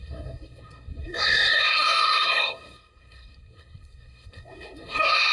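Children giving two long, high-pitched cheering shouts, the first about one and a half seconds in and lasting about a second, the second starting near the end.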